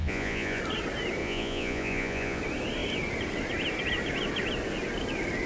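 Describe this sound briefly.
Many small birds chattering at once, a dense tangle of quick rising and falling chirps.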